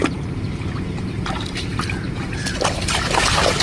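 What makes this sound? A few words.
wading footsteps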